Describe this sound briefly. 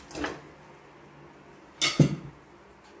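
A wooden spatula and a plastic rice paddle scraping and knocking against a granite-coated nonstick wok while fried chicken pieces are tossed in a thick sauce. Irregular scrapes and taps.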